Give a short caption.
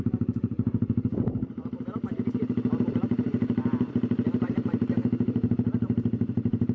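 Small motorcycle engine running.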